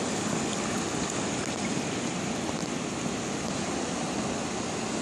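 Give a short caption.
Steady rushing noise of shallow surf washing over sand at the water's edge.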